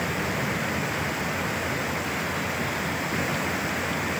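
Muddy floodwater rushing in a fast torrent, a steady, unbroken roar of water.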